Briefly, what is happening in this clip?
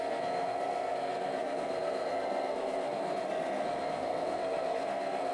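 The EMD 710 two-stroke V12 diesel of a Class 66 locomotive running steadily at idle, heard from inside the engine room, with a steady high whine over the engine note.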